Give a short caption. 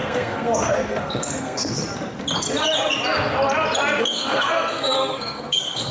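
Basketball bouncing on a hardwood gym floor during play, repeated knocks of the dribble, with voices calling out on the court, echoing in a large hall.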